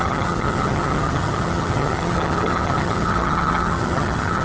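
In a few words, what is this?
motorcycle engine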